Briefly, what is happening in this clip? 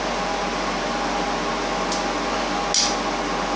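Steady mechanical hum of a room appliance.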